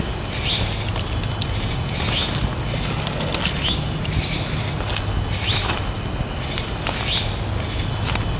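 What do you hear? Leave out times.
Steady chorus of crickets trilling high with a fast pulse, over faint clicks and crackles from a wood campfire.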